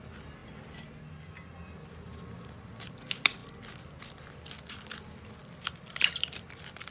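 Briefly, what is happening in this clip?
Slime being squeezed and kneaded by hand, a white fluffy slime pressed into clear pink slime: sticky squelches with quick crackling pops and clicks.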